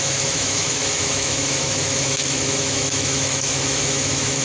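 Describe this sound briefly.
Wok of sliced onion and chili cooking over a gas burner: a steady low hum under an even hiss, with no separate knocks or stirring.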